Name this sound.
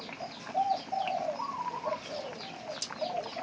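bird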